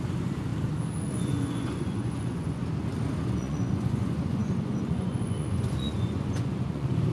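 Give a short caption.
Slow city traffic heard from among motorcycles: a steady low rumble of small motorcycle engines and cars idling and creeping forward.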